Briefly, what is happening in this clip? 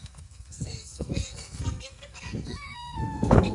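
Speech from a person at the podium, heard through loudspeakers.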